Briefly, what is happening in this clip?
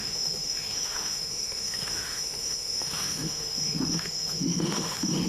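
Night insect chorus.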